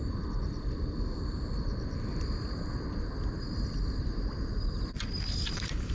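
Outdoor ambience: a steady low rumble with a faint, steady high insect trill. About five seconds in come a few sharp clicks as a baitcasting reel is handled.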